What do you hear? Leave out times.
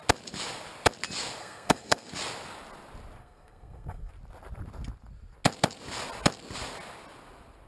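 AR-15-style rifle firing a string of about eighteen shots at an even, quick pace, each shot trailing a short echo.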